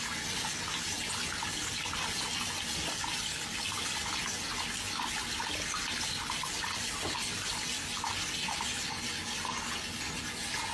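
Water running steadily from a tap into a bathroom sink, with light splashes as hands wash a lion cub in the basin, more of them in the middle.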